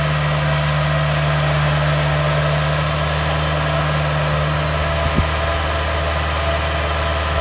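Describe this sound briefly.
Kubota DC70 Plus combine harvester's 70-horsepower engine idling steadily.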